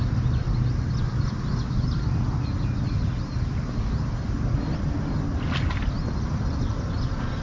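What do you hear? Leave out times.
Outdoor ambience: a steady low rumble with faint, scattered short high chirps and ticks.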